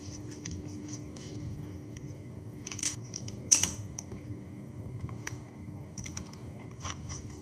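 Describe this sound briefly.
Plastic drinking straws being slit and rolled by hand into flower stems: scattered short snips, crinkles and clicks over a faint steady hum.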